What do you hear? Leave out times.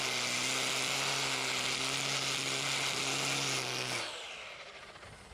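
Husqvarna 325iLK battery string trimmer with .080 square line edging turf along concrete: a steady motor whine under the hiss of the line cutting the grass edge.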